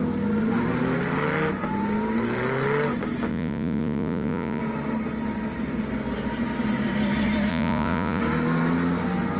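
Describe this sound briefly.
Porsche 911 GT3 Cup race cars driving slowly past one after another, their flat-six engines running at low revs.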